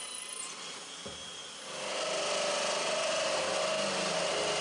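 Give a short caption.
Benchtop drill press running, its bit boring into plywood with a steady cutting noise.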